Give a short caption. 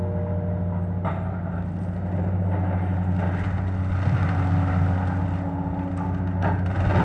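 Wheeled forestry mulcher's diesel engine running steadily while its front drum mulcher head grinds brush, with scattered crackles of wood. It grows louder as the machine comes closer.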